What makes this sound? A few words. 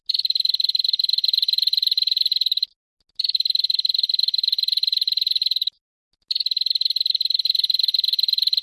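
prenjak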